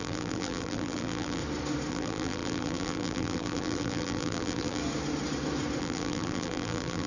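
A steady low mechanical hum that holds the same pitch throughout.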